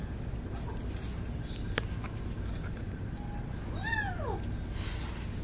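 A kitten meowing once, briefly, about four seconds in; the call rises and then falls in pitch.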